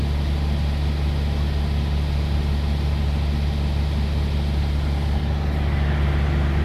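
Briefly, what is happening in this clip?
Semi-truck's diesel engine idling with a steady, even low hum, heard from inside the cab.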